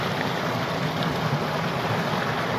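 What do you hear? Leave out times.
Water pouring over a small weir and rushing over stones in a shallow stream, close to the microphone.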